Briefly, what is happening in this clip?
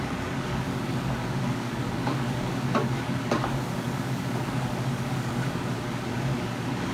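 Pork mince and chopped vegetables sizzling in a frying pan as they are stirred with a wooden spatula.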